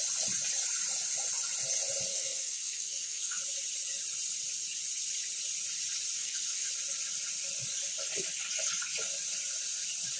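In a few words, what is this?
water tap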